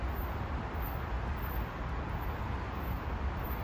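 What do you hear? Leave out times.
Steady low rumble and hiss of railway station ambience, with a train approaching in the distance.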